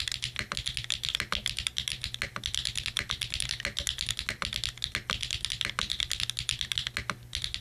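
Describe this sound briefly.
Continuous typing on a NEO80 mechanical keyboard built with an FR4 plate, gasket-dumbbell mount, SWK Catmint switches and SW Foundation keycaps, with no foam inside.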